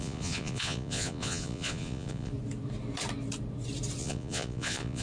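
A deck of tarot cards being handled: a scatter of soft, short clicks and rustles of cards against each other and the hands.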